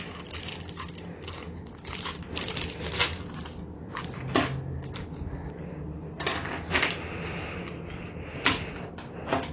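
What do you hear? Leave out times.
Thin clear plastic bag crinkling as it is handled.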